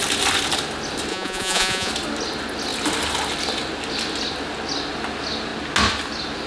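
Soaked rice poured from a metal colander into a pot of boiling stock: a steady hiss and patter of grains and water falling in. About six seconds in, one sharp knock on the colander as the last grains are shaken out.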